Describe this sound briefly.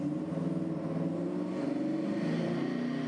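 Ford 427 Windsor stroker small-block V8 with FAST EZ EFI on an engine dynamometer.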